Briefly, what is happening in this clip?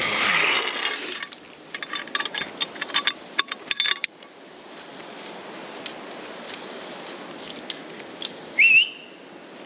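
Zip-line trolley pulleys running along the steel cable: a loud whirring whine that rises in pitch as the rider picks up speed, holds.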